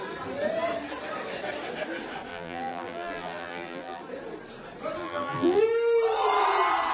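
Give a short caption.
Groomsmen chanting and shouting together while the crowd cheers.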